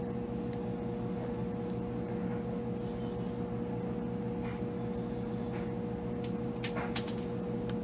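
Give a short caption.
Steady mechanical hum with one clear droning tone, and a few faint soft clicks now and then.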